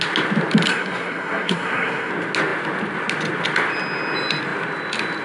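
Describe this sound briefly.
Irregular light clicks and taps as fingers work over a SwissMicros DM42 calculator's keypad and plastic housing while its loosened, glued metal bezel plate is eased out, over a steady faint hiss.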